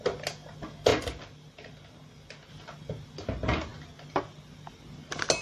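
Scattered light knocks and clicks of a plastic electric blender being moved and set up on a countertop, its power cord dragged, over a faint steady low hum.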